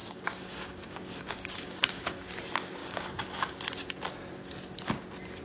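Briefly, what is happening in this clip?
Paper sticker sheet handled and a box sticker peeled off its backing: faint crinkling with scattered sharp little ticks.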